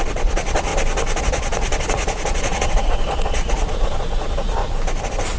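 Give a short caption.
Coloured pencil shading on paper: many quick back-and-forth strokes scratching steadily.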